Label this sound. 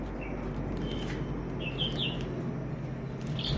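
lovebird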